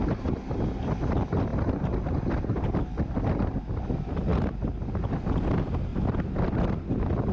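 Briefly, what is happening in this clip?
Steady, heavy wind buffeting on a GoPro's microphone while riding a Honda Forza 300 scooter at road speed, with vehicle noise underneath.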